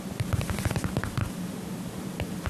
Smartphone Touchscreen Tapping, Texting or Messaging, Gaming
Clean, dry recording of a smartphone touchscreen being rapidly tapped as if a message was being written on it. Could just as easily be used as sounds from using (writing, playing mobile games, browsing, etc) a tablet or really any relatively small touchscreen device. Tapping speed and length between taps varies throughout the recording, but overall I tried to make it sound as natural as possible while still offering options for more granular placement.
Microphone was positioned 5-6 inches away from source. A 120Hz high-pass filter was applied to remove unnecessarily pronounced bass frequencies.
touch, quick, gentle, phone, tapping, fast, consumer, android, tap, quiet, text, cellphone, glass, thumbs, home, send, smartphone, mobile, using, messenger, close, screen, foley, iphone, domestic, touchscreen, telephone, imessage, use